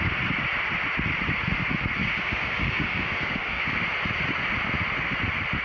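Small waves on a calm sea washing up a sandy beach, a steady hiss, with an uneven low rumble of wind on the microphone.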